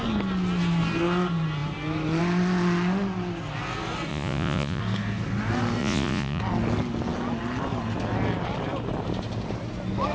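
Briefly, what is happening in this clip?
Autocross special race car's engine revving hard on a dirt track, its pitch rising and dropping again and again as it accelerates, lifts and shifts through the corners.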